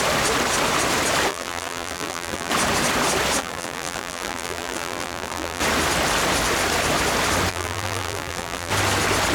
Stream, Cicada sounds, Traffic Sound
Zoom H4n+Rode NT4 ( soundmap 20120625-6)
25 June, 10:14